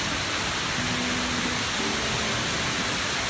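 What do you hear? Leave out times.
Dubai Mall's tall indoor waterfall, water sheeting down a vertical wall into a pool below, making a steady, even rushing noise.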